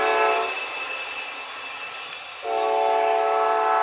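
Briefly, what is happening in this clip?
Amtrak passenger train led by a GE P42DC diesel locomotive approaching and passing close by, with bilevel cars.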